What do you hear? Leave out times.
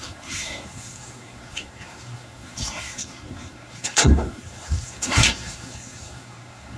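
Suede lining being handled and trimmed with a utility knife on a plywood bench: scattered rustles, scrapes and knocks between quiet stretches.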